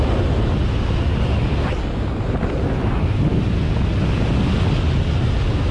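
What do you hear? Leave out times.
Loud wind buffeting the camera microphone of a speedflyer in fast flight, a steady rushing noise heaviest in the low end.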